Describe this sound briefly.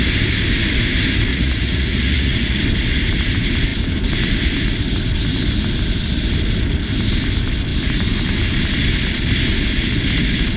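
SYM GTS 250 scooter's single-cylinder engine running steadily at cruising speed, under a constant rush of wind and road noise on the camera microphone.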